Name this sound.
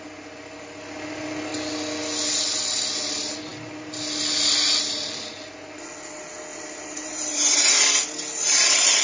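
wood lathe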